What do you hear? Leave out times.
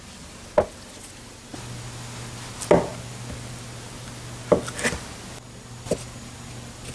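A cleaver-style kitchen knife slicing a block of Spam on an end-grain wooden cutting board.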